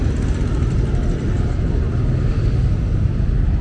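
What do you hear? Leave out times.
Steady low rumble of passing road traffic.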